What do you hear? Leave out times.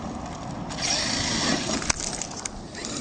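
Brushless electric RC truck driven hard over dirt.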